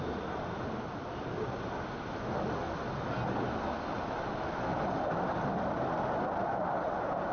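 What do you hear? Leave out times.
Jet roar of the JF-17 Thunder's single Klimov RD-93 turbofan as the fighter flies display manoeuvres overhead.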